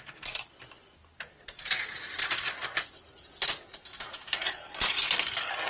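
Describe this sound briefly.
Steel marbles rolling and clattering through a plastic Gravitrax marble run, with irregular sharp clicks and clacks as they hit track pieces, tip out of the Scoop and drop into a toy dump truck's bed.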